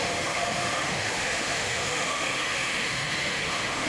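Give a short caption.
Standing steam locomotive giving off a steady hiss of escaping steam.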